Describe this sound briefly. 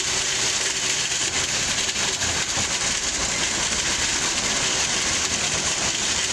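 Large crane-fed wood chipper chipping logs.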